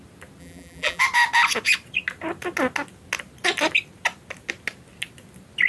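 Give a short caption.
Budgerigar chattering.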